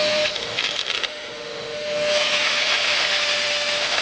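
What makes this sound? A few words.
vacuum cleaner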